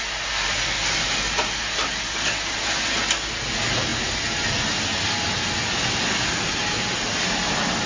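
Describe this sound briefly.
Wravor band sawmill running and cutting through a log, a steady hiss of blade in wood over a low motor hum.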